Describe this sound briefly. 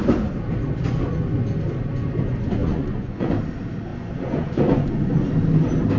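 Running noise heard inside the Sunrise Izumo sleeper train (a 285 series electric multiple unit) while it is under way: a steady low rumble with frequent clicks and knocks from the rails and the car body.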